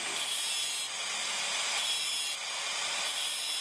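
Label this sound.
angle grinder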